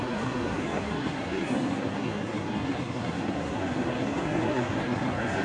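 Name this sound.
freight train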